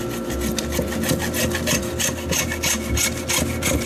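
Hacksaw cutting through plastic PVC pipe by hand, a steady back-and-forth of about three strokes a second that grows louder as the cut gets going.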